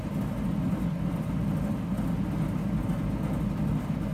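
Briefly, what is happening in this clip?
Steady low rumble of running machinery, even in level throughout.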